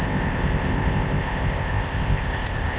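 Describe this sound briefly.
Air rushing over a GoPro's microphone during a tandem paraglider flight.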